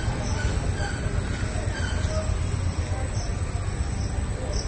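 Outdoor ambience: a steady high-pitched insect drone over a low rumble, with a few faint short chirps scattered through.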